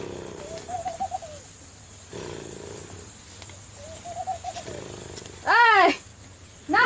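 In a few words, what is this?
snoring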